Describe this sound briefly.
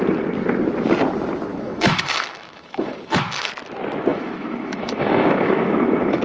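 Three shotgun shots at ducks.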